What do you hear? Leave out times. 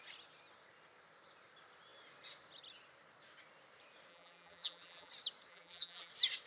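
Male saffron finch singing.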